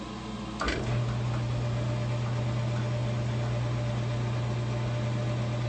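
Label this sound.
bandsaw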